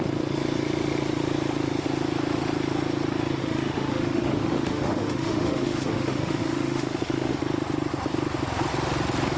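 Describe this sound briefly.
Quad bike (ATV) engine running steadily while riding, heard up close.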